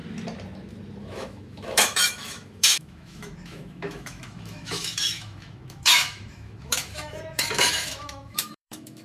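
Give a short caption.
Cut pieces of thin sheet steel clanking and clattering as they are handled and stacked: irregular sharp metallic clanks, each with a short ring.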